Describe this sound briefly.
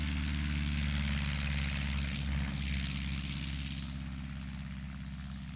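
Aeronca L3's 65 hp Continental four-cylinder engine and propeller at takeoff power on a grass-strip takeoff run.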